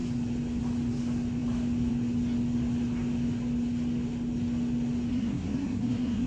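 A steady low hum, one unchanging tone with a low rumble beneath it, that runs without a break.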